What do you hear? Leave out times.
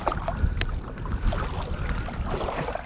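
Water sloshing and splashing irregularly as someone wades through shallow marsh water, with scattered small splashes.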